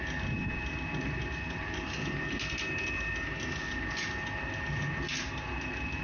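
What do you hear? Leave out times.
Fresh noodle making machine running: its motor and dough-sheet rollers give a steady hum and rumble with a constant high whine, and a few sharp clicks now and then.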